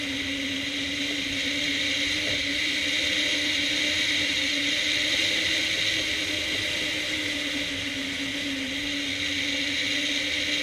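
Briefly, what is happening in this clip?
Wind rushing over a hang glider and its wing-mounted camera in flight, with a steady low hum under the hiss.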